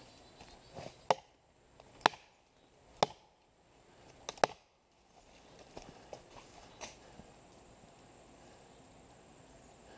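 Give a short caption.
Felling wedge being hammered into the cut at the base of a large dead oak.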